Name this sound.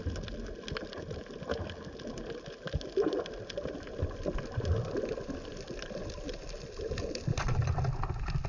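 underwater ambience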